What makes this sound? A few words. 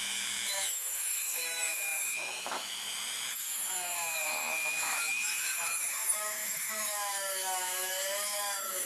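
bench grinder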